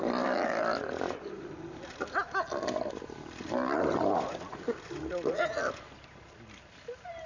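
Spotted hyenas calling out as they jostle together over a carcass, in a few loud vocal outbursts: one at the start, the loudest about three and a half seconds in, and a shorter one about five and a half seconds in.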